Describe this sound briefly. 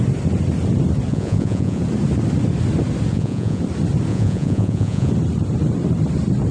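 Surf breaking steadily on a sandy beach, a continuous loud rush of waves, with wind buffeting the microphone and adding a low rumble.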